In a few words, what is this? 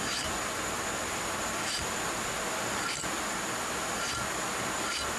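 file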